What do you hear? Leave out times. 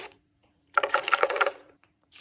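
Chef's knife chopping cabbage and green onions on a wooden cutting board, in quick runs of sharp knocks.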